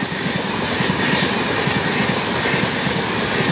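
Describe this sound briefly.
Indian Railways Janshatabdi Express coaches passing on the track: a steady loud rushing and rattling of wheels on rail.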